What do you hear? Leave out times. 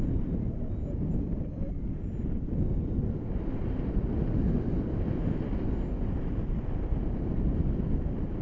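Wind rushing over the camera microphone in gliding flight: a steady low rumble.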